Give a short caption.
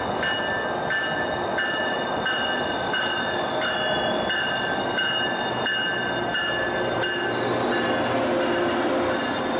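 Tri-Rail bilevel commuter train pulling into the station and braking.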